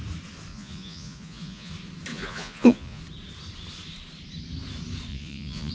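A black bass striking at a lure at the water's surface: one short, sharp splash about two and a half seconds in, a strike that fails to hook the fish. A low steady rumble lies under it.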